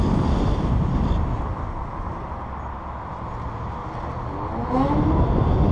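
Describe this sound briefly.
Wind rushing over the microphone of a camera on a moving electric bike, with road rumble underneath.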